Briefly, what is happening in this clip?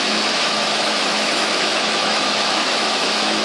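Steady whirring hum of an electric motor running at a constant pitch and level, with no change.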